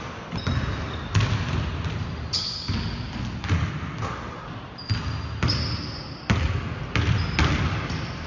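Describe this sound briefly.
Basketball dribbled hard on a hardwood gym floor: a quick, uneven run of bounces throughout, broken by drives and jump shots.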